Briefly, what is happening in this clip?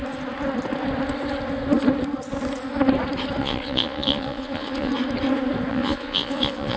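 A colony of honeybees buzzing around an opened hive, a steady hum with a clear pitch.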